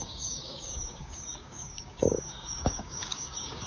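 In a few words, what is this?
bird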